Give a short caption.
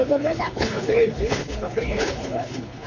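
Indistinct voices of several people talking, mixed with background chatter, with a few short knocks.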